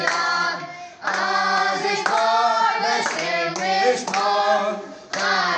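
A crowd singing together, with hands clapping along to the beat. The singing breaks off briefly twice, between phrases.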